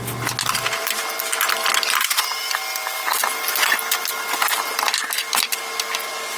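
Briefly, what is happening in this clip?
Irregular metallic clicks, clinks and taps of a hand tool and loose metal parts against an antique Goodell-Pratt hand drill as it is taken apart.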